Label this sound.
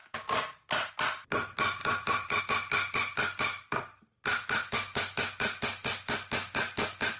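wood rasping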